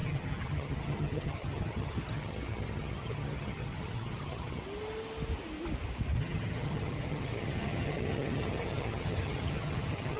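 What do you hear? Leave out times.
Shallow sea water lapping and splashing around a child's legs as she wades.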